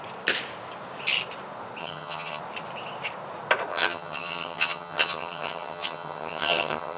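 Scattered metal clicks and clinks of a wrench working the bolts of an adjustable shaft coupler on a sawmill headblock shaft as it is loosened, some coming in quick clusters. Birds chirp briefly in the background.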